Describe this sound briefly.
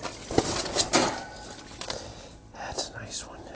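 A freshly landed walleye being handled and unhooked on the wet floor of an ice shelter.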